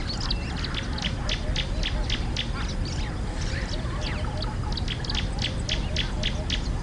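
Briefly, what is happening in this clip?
Birds calling in rapid trills.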